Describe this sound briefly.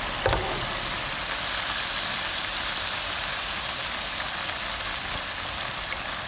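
Potato balls deep-frying in hot oil in a small pot.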